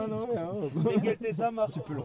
Erablur, Arménie - Farmers and the terrible Samo
A violent storm went on us. We saw a 4x4 car driving, the owner was searching us. In aim to protect us from the rain, he placed us in a small caravan, inside we were 11 persons ! It was so small that my feet were on another person. As Armenia is like this, these farmers shared with us vodka, cheese, tomatoes, cognac and coffee. This is the recording of the time we spent with them. The terrible farmer called Samo is speaking so loud ! It's a very friendly guy.
Armenia, 4 September 2018